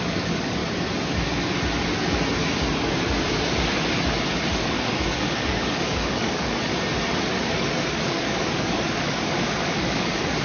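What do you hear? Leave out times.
Istobal M'Start rollover car wash running its brush wash: spinning brushes and water over a car, a loud, steady rush of noise.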